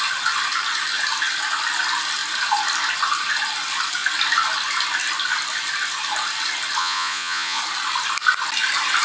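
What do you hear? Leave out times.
Steady running, splashing water in the otter's pool, a busy hiss that stays even throughout.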